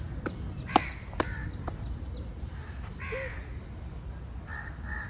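Crows cawing several times, with a few sharp clicks in the first two seconds, the loudest about a second in, over a low steady background rumble.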